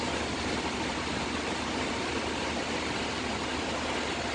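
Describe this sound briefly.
Steady rushing background noise of a Boeing 737 flight deck.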